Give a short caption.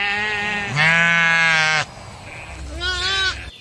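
A flock of sheep bleating.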